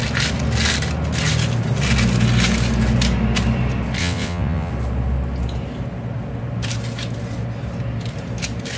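Baking paper crinkling and rustling in short spells as it is pressed flat into a glass baking dish, with a few light taps, over a steady low hum.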